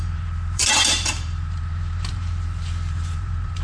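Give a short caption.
A steady low hum with a faint thin whine above it, under scattered sharp clicks and knocks of metal wheel-hub parts being handled and fitted.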